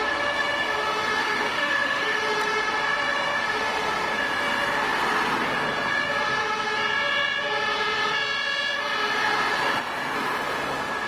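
Fire engine's two-tone siren (German Martinshorn) sounding, alternating back and forth between two pitches over city traffic. It gets a little quieter about nine and a half seconds in as the truck moves away.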